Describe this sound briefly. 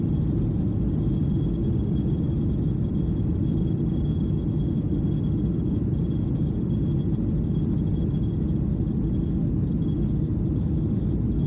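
Boeing 737-800's CFM56 jet engines running, heard inside the passenger cabin as a deep, steady rumble.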